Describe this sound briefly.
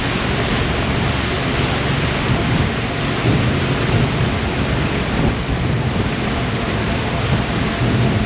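Harbour ferry under way: a steady low engine drone mixed with the rushing, churning wake behind the stern and wind buffeting the microphone.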